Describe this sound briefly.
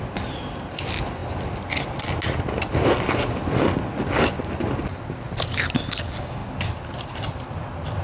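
A person biting and chewing crushed ice and powdery molded ice: a string of irregular, sharp crunches, bite after bite.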